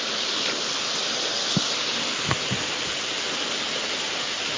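Light clicks of a putter tapping a mini golf ball, three short ticks about one and a half to two and a half seconds in, over a faint steady outdoor hiss.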